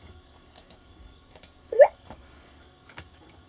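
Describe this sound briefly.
Classic Mac OS alert sounds, sampled one at a time from the Alerts list on a Power Macintosh all-in-one, amid mouse clicks.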